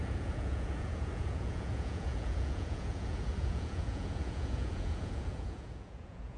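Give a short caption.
Rhine Falls' white water rushing, a steady noise heavy in the low rumble.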